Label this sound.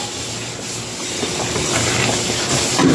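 wooden spoon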